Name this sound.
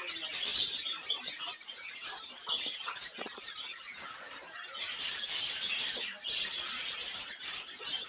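birds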